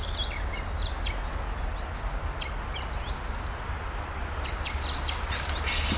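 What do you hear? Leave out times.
Small birds chirping over a steady low rumble.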